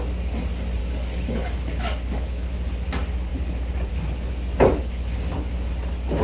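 Aquarium aeration: a steady low hum with soft, irregular pops and ticks of air bubbles breaking at the water surface, the loudest about four and a half seconds in.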